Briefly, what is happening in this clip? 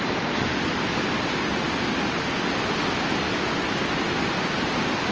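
The 56 m Augrabies waterfall on the Gariep River: a great volume of water pouring over the rock lip and crashing into the ravine below, a loud, steady rushing noise that does not let up.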